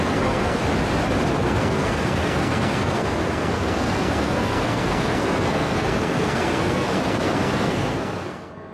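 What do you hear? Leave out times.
Large waterfall plunging into a rocky gorge.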